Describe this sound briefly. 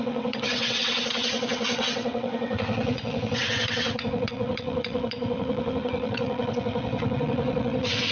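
An engine running steadily at idle with a pulsing hum. Over it come clicks and several short bursts of metal tools scraping and tapping against engine parts.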